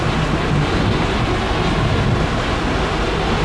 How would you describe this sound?
Soundscapes > Urban
The distant, monotonous humming of wind turbines on a cold day, near Vitteaux. Far away a tractor. 2 x EM272 mics